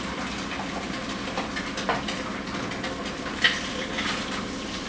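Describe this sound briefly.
Food sizzling in a hot frying pan, stirred and scraped with a spatula, with occasional knocks of the utensil on the pan.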